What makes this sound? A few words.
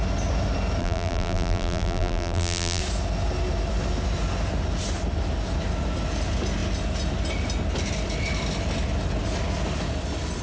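crossing bell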